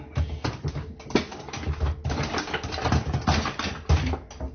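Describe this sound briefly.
Knocks, taps and clatter from hands and a cordless drill being handled inside a wooden kitchen cabinet.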